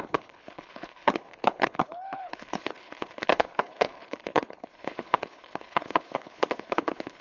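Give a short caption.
Fireworks going off: a fast, irregular run of sharp pops and bangs from fountains and cakes firing.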